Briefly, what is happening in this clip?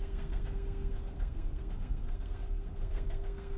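Steady low rumble and hum of a large ferry's engines and hull vibration heard from inside a cabin, with several sharp knocks and clicks of doors and latches.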